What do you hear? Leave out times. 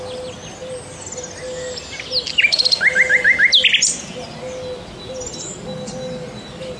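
Common nightingale (Luscinia megarhynchos) singing.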